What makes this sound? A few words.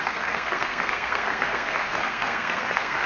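applause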